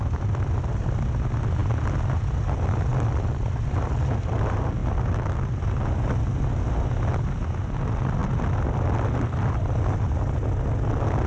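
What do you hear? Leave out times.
KTM dirt bike engine running as the bike is ridden, over a deep, steady rumble.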